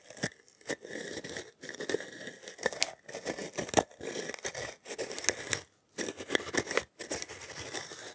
Sound effects > Other
Spice Grinding
added an EQ, noise reduction, and compression just to clean the audio up!
beans, coffee, cook, cooking, grinder, grinding, kitchen, mortar, spices